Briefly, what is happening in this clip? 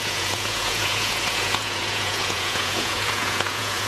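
Ground Italian sausage, diced smoked sausage and onions sizzling in a hot skillet.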